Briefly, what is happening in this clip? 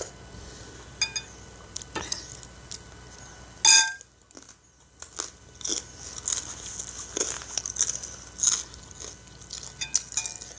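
A person chewing noodles, with a metal spoon clinking and scraping against a ceramic bowl in scattered short clicks.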